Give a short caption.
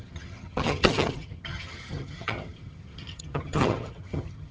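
Scrap metal being shifted around in a truck bed: irregular clanks, thuds and metal scraping, with one knock or drag after another.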